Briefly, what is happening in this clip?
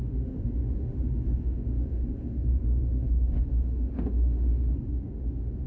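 Steady low rumble of a vehicle in motion, like a car's road and engine noise.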